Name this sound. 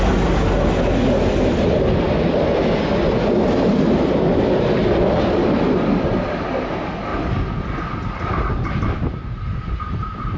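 train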